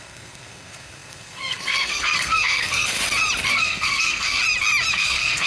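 A flock of birds calling noisily: many rapid, overlapping squawking calls start about one and a half seconds in and cut off abruptly at the end.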